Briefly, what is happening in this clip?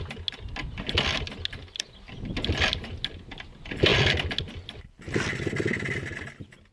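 Soviet Minsk single-cylinder two-stroke motorcycle engine being started.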